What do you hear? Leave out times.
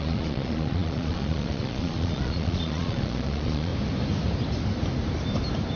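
Steady low rushing outdoor background noise, with a few brief, faint bird chirps scattered through it.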